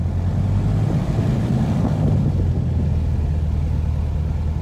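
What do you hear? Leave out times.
Small single-engine propeller plane's piston engine at full power for takeoff and climb-out, heard from inside the cabin as a loud, steady low drone.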